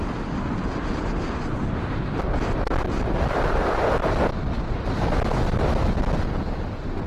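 Wind buffeting the microphone of a camera on a moving bicycle, a steady rumbling rush that grows louder about two seconds in.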